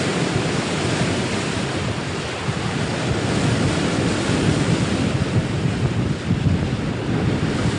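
Ocean surf: a steady rushing wash of breaking waves, fading out near the end.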